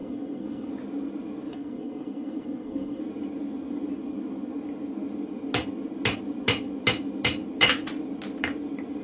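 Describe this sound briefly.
Hand hammer striking a steel drift driven through a punched hole in red-hot mild steel flat on an anvil, with clanging metal-on-metal blows in about five bursts of several quick strikes, pauses between. The gas forge runs steadily underneath.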